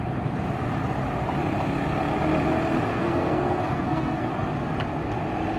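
A passenger train rolling away over curved track and points: a steady rumble with faint wavering tones above it.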